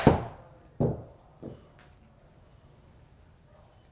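A 58-degree wedge striking a golf ball off a hitting mat, a sharp crack with a second knock right after it as the ball hits the simulator screen. A softer thud follows about a second in, and a faint knock a little later.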